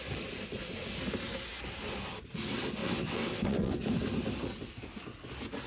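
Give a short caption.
A cloth or sponge scrubbing and wiping the inside of a freezer: a continuous rubbing.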